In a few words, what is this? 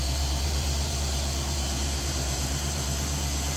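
car polisher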